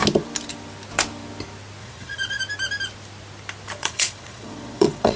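Plastic marker pens clicking as they are set down on a table, the loudest click at the very start and a few more scattered through, with a quick run of small squeaks about halfway through as a pigment brush marker's tip is rubbed onto a plastic paint palette.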